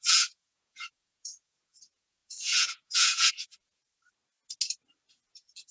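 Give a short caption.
Flour being rubbed by hand through the mesh of a round metal drum sieve: scratchy brushing strokes in uneven bursts.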